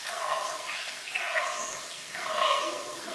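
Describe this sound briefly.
Fallow buck croaking during the rut.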